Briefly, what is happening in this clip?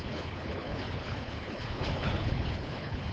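Freight train wagons rolling past.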